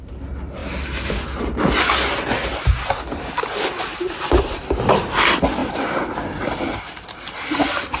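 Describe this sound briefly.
Cardboard gift box being handled: the inner box rubs and scrapes as it slides out of its cardboard sleeve, with a few dull knocks.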